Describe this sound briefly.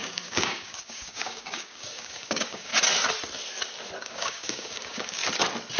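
Cardboard parcel being opened by hand.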